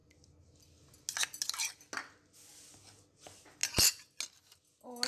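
A steel spoon clinking and scraping against the bowls as curd is spooned onto the flour, with one loud sharp clink about four seconds in.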